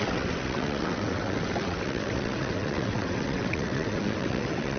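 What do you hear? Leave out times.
River water rushing steadily over a low rock ledge and through a shallow riffle.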